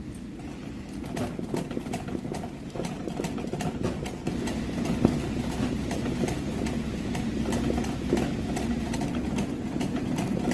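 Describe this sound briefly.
Sewing machine running steadily for free-hand machine embroidery, its needle stitching through hooped fabric in a fast, even clatter over a motor hum.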